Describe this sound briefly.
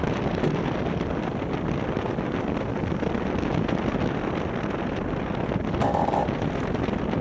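Steady wind buffeting the microphone, mixed with water rushing along the hull of a Maxi 72 racing yacht under sail.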